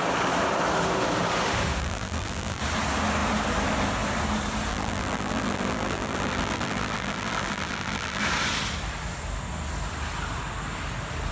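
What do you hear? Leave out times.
Christ Genius Vitesse rollover car wash running: rotating brushes swishing against a car with water spray and the gantry's motors.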